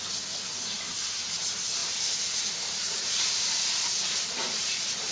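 High-pressure water hissing steadily from the nozzles of an underbody washing lance, spraying the underside of a car, a little louder from about two and a half seconds in.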